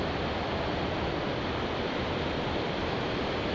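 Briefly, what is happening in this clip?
Steady rush of river water pouring over a lock and dam, an even noise that does not change.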